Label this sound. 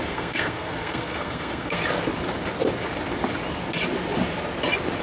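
clicks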